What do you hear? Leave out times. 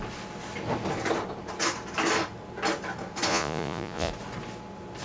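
Kitchen drawer and cupboard noises as a spoon is fetched: a string of short clattering knocks and scrapes.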